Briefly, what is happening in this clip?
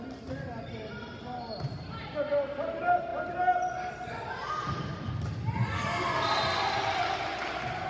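Volleyball rallies in a reverberant gym: the ball being hit and bouncing on the hardwood court, with bursts of players' and spectators' shouting and cheering as points are won, several times.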